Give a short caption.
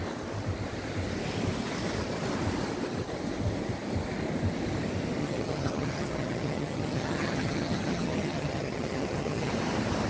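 Sea waves breaking and washing up the shore, a continuous surf wash, with wind buffeting the microphone.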